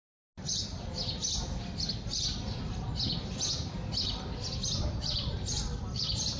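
Small birds chirping repeatedly, short high chirps about two a second, over a steady low rumble. The sound drops out for about half a second just after the start.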